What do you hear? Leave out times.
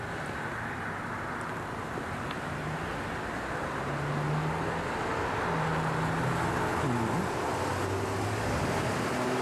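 Street traffic: car engines running and vehicles passing on a wet, slushy road.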